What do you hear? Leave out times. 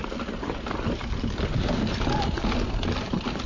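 Mountain bike riding down a rocky dirt trail: the tyres run over dirt and rock, and the bike rattles and knocks over the bumps.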